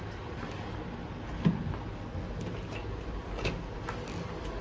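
A glass sliding balcony door being opened and stepped through: a sharp click about one and a half seconds in and a lighter knock near four seconds, over a steady low rumble.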